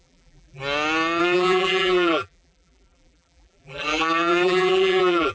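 A cow mooing twice: two long moos of under two seconds each, about a second apart, the pitch dropping at the end of each.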